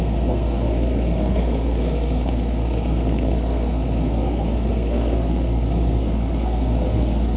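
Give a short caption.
Diesel limited express train heard from inside the passenger car.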